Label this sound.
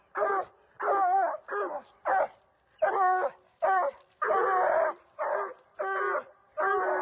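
dog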